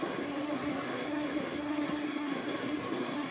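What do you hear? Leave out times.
Bitzer screw compressor running: a steady, loud machine noise with a constant humming tone.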